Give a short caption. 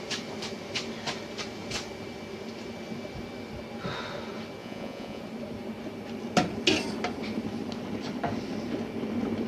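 Kitchen clatter over a steady hum.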